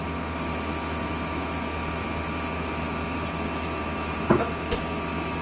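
Steady room hum, with one sharp knock about four and a half seconds in and a lighter click just after.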